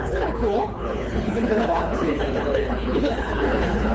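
Several people talking at once: overlapping conversation and chatter in a large, busy hall.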